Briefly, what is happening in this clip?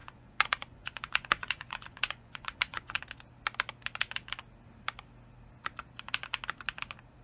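Keychron V1 mechanical keyboard with MMD Mint Blue switches being typed on quickly and steadily, a dense run of keystroke clicks with a few short pauses.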